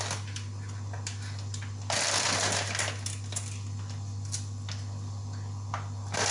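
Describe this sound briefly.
Plastic bag crinkling in repeated short bursts as a hand reaches in for croutons, with quieter pauses in between.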